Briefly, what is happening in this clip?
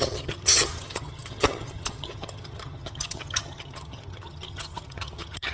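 A person eating close to the microphone: crunchy bites and chewing in irregular clusters, with quieter chewing between them.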